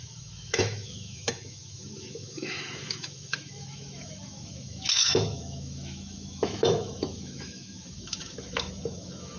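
Pressed-steel parts of a dismantled washing machine spin motor handled and set down on a wooden bench: scattered metallic clinks and knocks, the loudest about four and a half seconds in and again about six and a half seconds in, over a low steady hum.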